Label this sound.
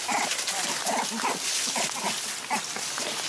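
monkey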